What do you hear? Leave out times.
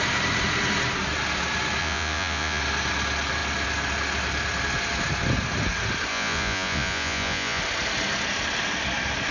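CAT TH414 telehandler's diesel engine running with its hydraulics working as the boom is raised, the engine's pitch stepping down and back up several times as the controls are worked.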